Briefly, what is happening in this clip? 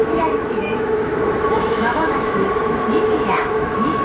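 JR East E233-7000 series electric train running, heard from inside the car: loud, continuous running noise from wheels and rails with a steady high whine held throughout.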